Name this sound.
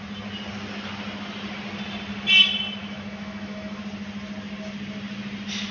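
market ambience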